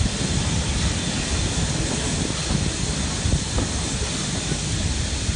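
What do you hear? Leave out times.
Steam train running along the line with a low rumble and wheel clatter.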